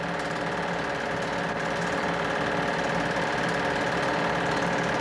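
Film projector running: a steady, even mechanical clatter from its motor and film-advance mechanism.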